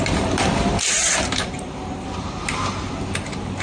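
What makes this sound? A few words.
power drill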